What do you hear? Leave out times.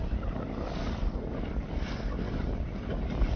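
Wind buffeting the microphone over water rushing and splashing on a sailing boat in waves.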